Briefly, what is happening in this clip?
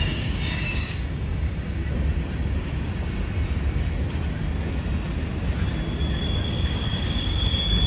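Freight train of covered hopper cars rolling slowly past, a steady low rumble of wheels on rail with high-pitched wheel squeal.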